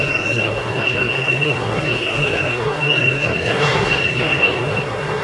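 Alstom R160A-1 subway train approaching through the tunnel: a steady low rumble and rush. Over it a high thin tone cuts in and out about once a second and dies away near the end, and there is a short hiss about three and a half seconds in.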